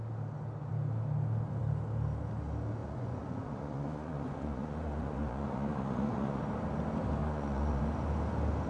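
A steady low rumble with a faint underlying hum, continuous and without distinct events.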